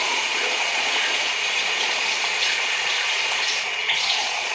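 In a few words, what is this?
water tap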